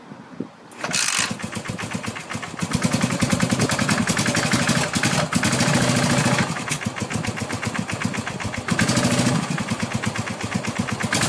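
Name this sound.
motorcycle engine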